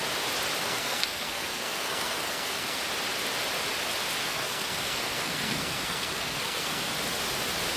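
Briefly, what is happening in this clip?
Very heavy thunderstorm downpour falling steadily, a dense, even hiss of rain.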